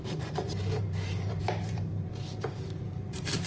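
Kitchen knife slicing vegetables on a wooden chopping board: scattered short knife taps, with a quicker run of several near the end.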